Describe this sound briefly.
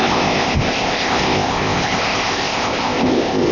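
A ship's bow wave rushing and splashing as the bow cuts through open sea, with wind rumbling on the microphone.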